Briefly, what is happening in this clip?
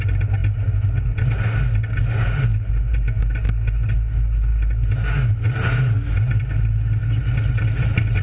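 Dirt-track race car engine running hard at racing speed, heard from inside the cockpit: a loud, steady drone.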